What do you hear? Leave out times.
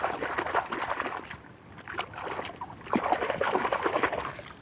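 A hand splashing and swishing a mud-caked die-cast toy car through shallow water, washing the mud off, with lots of small splashes and sloshing.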